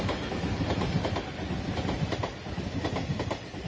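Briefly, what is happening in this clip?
JR Shikoku 8000 series limited express electric train passing close at speed, its wheels clacking over rail joints in quick runs.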